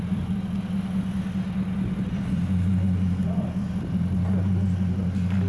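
Infiniti QX80's 5.6-litre V8 idling steadily through a tuned exhaust system, a low, even drone with no revving.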